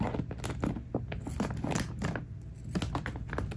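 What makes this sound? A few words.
plastic bag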